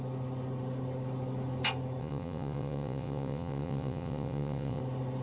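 Steady drone of a mobile crane's diesel engine running while it holds a load, with one short sharp click about one and a half seconds in.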